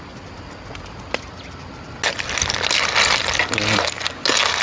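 Snail shells clattering and scraping against each other and the metal wok as a spatula stirs them, a dense run of clicks and rattles starting about two seconds in. Before that, a low steady hiss of the steaming pan with a single click.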